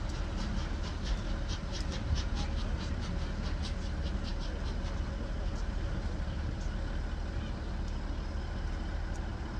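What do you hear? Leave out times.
Train behind Merchant Navy class steam locomotive 35018 pulling away.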